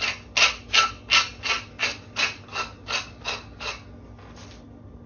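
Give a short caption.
A tall wooden pepper mill being twisted to grind peppercorns.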